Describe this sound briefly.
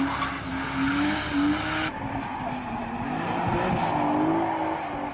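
BMW E36 engines held at high revs, the revs rising and falling, while the rear tyres spin and squeal through drifts and donuts.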